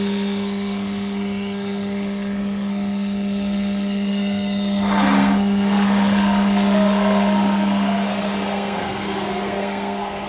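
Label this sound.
CNC spindle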